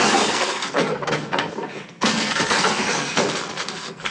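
Crashing and breaking noise with glass shattering, a long clatter of smashing objects. It drops briefly about two seconds in, then a second burst follows.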